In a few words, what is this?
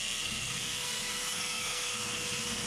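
electric drill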